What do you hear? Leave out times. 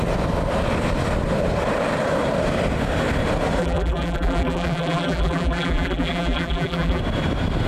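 Jet airliner engines running loud and steady at takeoff power: a Boeing 737-500's CFM56 turbofans on the takeoff roll and climb-out.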